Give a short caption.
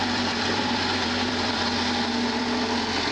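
2013 Terex TLB840 backhoe loader's diesel engine running as the machine manoeuvres.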